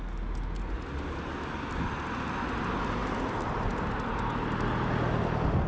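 A motor vehicle passing on the road: its engine and tyre noise build up over several seconds, are loudest about five seconds in, then fade away.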